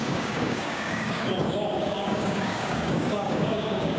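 Several 1/10-scale electric 4WD RC racing buggies running together, the whine of their motors and gears rising and falling with throttle over a steady din.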